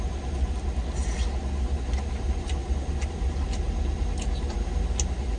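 A truck's engine idling with a steady low rumble, heard from inside the cab, with a few faint clicks of chopsticks against a stainless-steel bowl.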